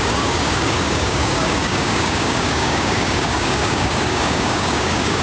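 Water pouring over a barrage weir and churning below it: a loud, steady rush, with faint voices of bathers in the background.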